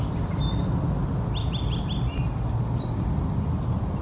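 Songbirds calling: a few short high whistled notes, then a quick run of four falling chirps about halfway in, over a steady low background rumble.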